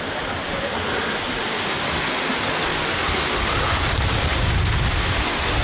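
Steady rushing of water flowing in a stream, with low wind buffeting on the microphone swelling about four to five seconds in.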